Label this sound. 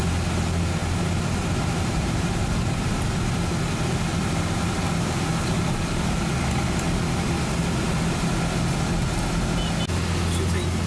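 vehicle interior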